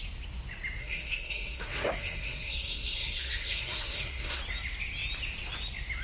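Woodland ambience: birds chirping repeatedly in short rising calls, with a rapid trill in the middle, over a low steady rumble. A short sound falling in pitch about two seconds in is the loudest moment, and another brief one comes about four and a half seconds in.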